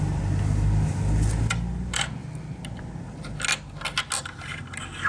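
A low steady hum fades out about two seconds in. After it come irregular light metallic clicks and clinks as fingers slide and pick up a key on a desktop.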